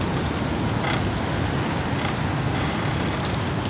Troon, Camborne, Cornwall, UK - Swaying In The Wind
Recorded in a woods, this is the sound of a tree creaking whilst being pushed by the wind. Recorded with a Tascam DR100 and DPA4060 microphones.